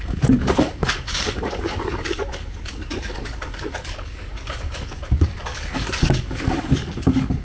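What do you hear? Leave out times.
Cardboard being handled and worked by hand: irregular light taps, clicks and scratches, with an occasional louder knock.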